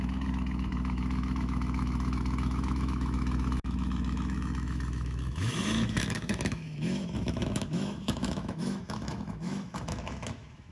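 Lamborghini Urus's twin-turbo V8 idling steadily, then revving up about five and a half seconds in as the SUV pulls away, with a rapid string of sharp exhaust pops and crackles. The sound fades as it drives off near the end.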